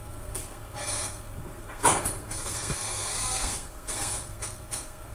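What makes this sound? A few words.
ticking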